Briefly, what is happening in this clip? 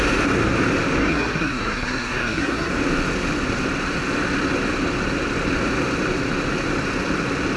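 KTM 530 rally motorcycle's single-cylinder four-stroke engine running under way on a gravel road, its note rising in pitch a few times as the rider accelerates. A heavy rush of wind on the camera's microphone runs under the engine.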